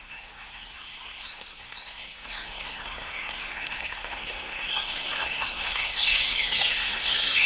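Running water, like a stream, with birds chirping, fading in from silence and growing steadily louder. The high chirps get busier over the last few seconds.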